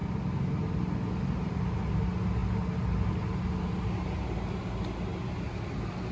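Steady low hum and rumble of background machine noise, unchanging throughout, with no voices.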